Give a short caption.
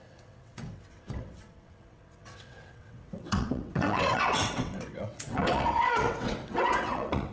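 Metal knocks and clinks of a new front-wheel-drive CV axle being handled and slid into the steering knuckle and wheel hub, irregular throughout.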